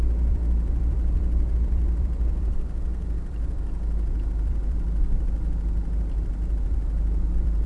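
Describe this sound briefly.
Truck engine running while driving, heard from inside the cab as a steady low rumble.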